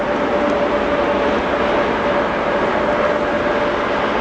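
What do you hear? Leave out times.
Boeing 777-200ER twin-engine jet at take-off thrust, lifting off and climbing out. Its engines give a steady, even rush with a high whine running through it.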